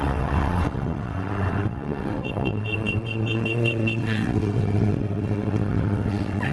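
Road traffic passing: cars and a motorcycle going by, with engine and tyre noise.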